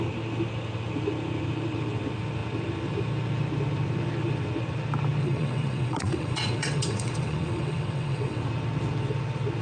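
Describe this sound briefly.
Creality 3D printer printing a first layer: a steady cooling-fan hum under stepper-motor whine that changes pitch in short steps as the print head moves.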